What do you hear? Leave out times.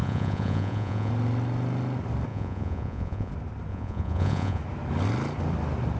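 1957 Ford Thunderbird's V8 heard at its dual exhausts, idling and revved in a string of short blips, the pitch rising and falling each time.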